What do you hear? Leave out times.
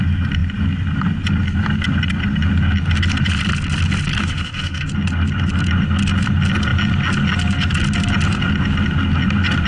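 Soapbox cart rolling fast downhill on asphalt, heard from a camera fixed to the cart: a continuous low rumble of the wheels and chassis on the road, with frequent rattles and knocks.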